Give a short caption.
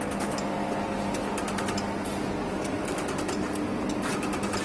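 BHJ 300W pulsed laser welding machine firing runs of rapid, evenly spaced clicking pulses on stainless steel, starting and stopping in bursts. Its cooling unit hums steadily underneath.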